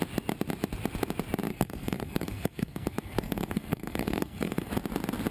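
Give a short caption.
Mascletà firecrackers going off in a dense, unbroken barrage of rapid bangs, with occasional whistles falling in pitch above them.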